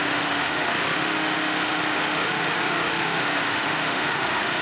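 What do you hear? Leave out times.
Rototiller's swapped-in 8 hp snowblower engine running steadily at high speed.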